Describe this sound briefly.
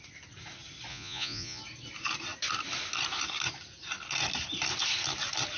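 A blade working on a tilapia: a few separate clicks and a dull knock.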